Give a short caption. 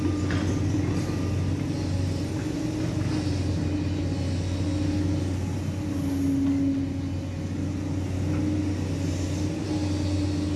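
JCB tracked excavator's diesel engine running steadily under load while it swings and works its boom, the pitch shifting slightly as the hydraulics take up the work.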